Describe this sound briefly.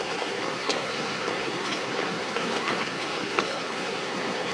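Steady rain falling through tree foliage, a continuous hiss with scattered sharp drips. A short high call.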